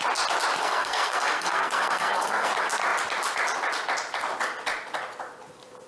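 An audience applauding, a round of clapping that fades out about four and a half seconds in.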